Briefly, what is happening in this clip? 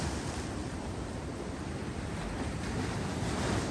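Ocean surf surging and breaking against rocks, with wind on the microphone.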